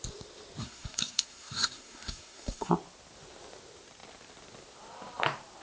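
A string of faint clicks and crunches as a chiropractor settles his hands on a patient's upper back, then two sharper pops close together near the end as he presses in.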